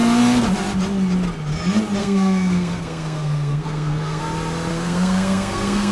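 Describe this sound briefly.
Citroën C2 R2 Max rally car's naturally aspirated 1.6-litre four-cylinder engine heard from inside the cabin, driven hard: the note climbs under acceleration and drops sharply several times as the driver lifts for corners.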